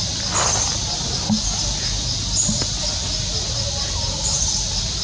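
Woodland ambience: a steady, high-pitched insect chorus with an even pulse, and brief bird chirps every couple of seconds.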